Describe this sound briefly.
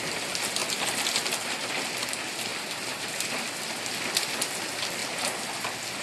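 Thunderstorm rain falling steadily, with sharp ticks from drops landing close by.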